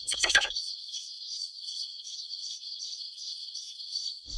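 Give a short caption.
A steady, fast-pulsing high chirring like crickets, with five short thumps spread through it, one of them sliding down in pitch.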